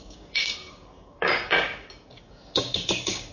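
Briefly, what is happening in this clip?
Spoon clinking and tapping against a mixing bowl while measuring dry ingredients.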